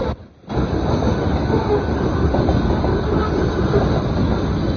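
Freight train's covered hopper cars rolling past on the rails, a steady rumble of wheels and cars. The sound cuts out briefly about half a second in.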